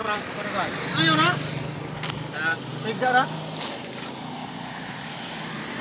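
People's voices and a laugh, in short bursts, with a low background hum.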